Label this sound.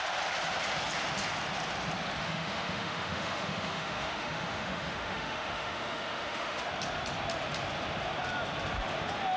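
crowd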